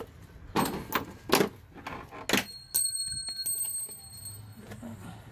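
A few sharp knocks and clatters as the old rubber intake hose is set down on concrete and its hose clamp is worked off. A high, steady ringing tone comes in a little before the midpoint and lasts about two seconds.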